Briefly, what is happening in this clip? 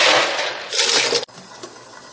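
Cockles being rubbed and rinsed by hand in a stainless-steel colander of water, the shells clattering against each other and the metal with sloshing water.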